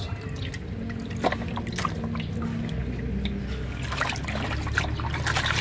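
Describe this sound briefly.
Hands swishing lettuce leaves through water in a metal basin, with repeated splashes and trickling drips as leaves are lifted out and shaken.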